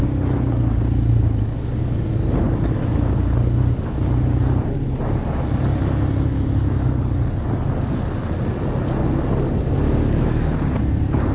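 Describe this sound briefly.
ATV engine running steadily on a trail ride, its pitch rising and falling a little with the throttle. There are a few short knocks and clatters from the machine going over rough ground.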